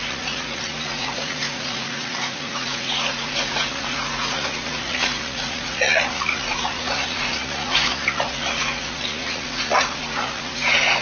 Nkorho Bush Lodge, Sabi Sand Game Reserve, Jackals sounds at night
Jackal sounds at Nkorho Bush Lodge at night.
18 May 2007, ~18:00